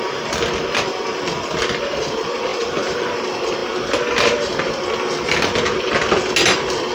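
Electric hand mixer running steadily, its beaters churning oil into a dry flour-and-sugar mix for cake batter, with a few sharp clicks along the way.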